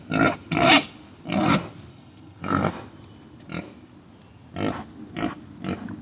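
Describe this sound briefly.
Pigs grunting.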